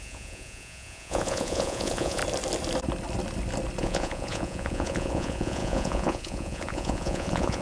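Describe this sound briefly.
Raw potato chunks dropped into a saucepan in a few handfuls with dull clunks.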